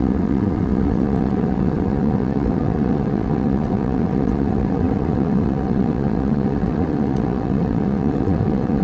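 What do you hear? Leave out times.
Steady cabin noise of a jet airliner in cruise, heard inside the cabin: an even low rush of engine and airflow noise with a faint steady hum running under it.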